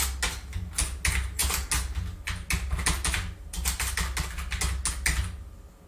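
Typing on a computer keyboard: a run of quick, irregular key clicks, several a second, stopping shortly before the end, over a low rumble.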